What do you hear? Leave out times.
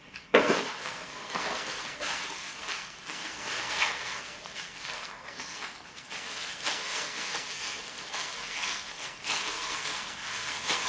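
Clear plastic packaging bag crinkling and rustling as it is handled and opened.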